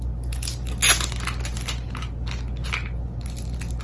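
Gift packaging being opened by hand: a string of short crinkling, tearing rustles, the sharpest about a second in.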